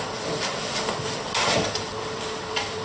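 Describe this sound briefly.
Fabric cover being pulled and stretched over a rocking chair's metal-framed cushion: cloth rubbing and swishing.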